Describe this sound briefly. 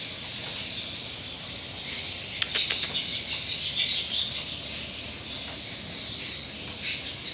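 Insects chirring steadily in a continuous high chorus.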